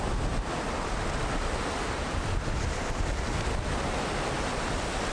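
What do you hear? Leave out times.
Ocean surf breaking and washing in over a rocky shore, a steady rush of water with wind noise on the microphone.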